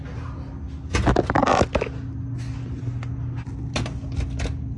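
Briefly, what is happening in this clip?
Scattered clicks and knocks of metal tools being handled during work on a car.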